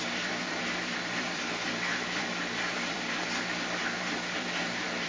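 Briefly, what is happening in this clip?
Steady electric machine hum with a broad hiss, unchanging throughout, with a few faint light taps and rustles on top.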